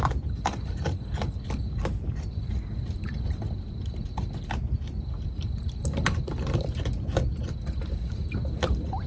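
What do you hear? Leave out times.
Raccoon paddling and pawing in the shallow water of a plastic kiddie pool.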